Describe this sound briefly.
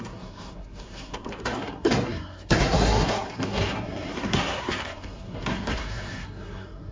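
Hard objects knocking and clattering as things are handled and loaded.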